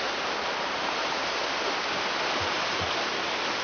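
Steady rush of a nearby creek's flowing water, an even hiss throughout. Two soft low thumps come about two and a half and three seconds in.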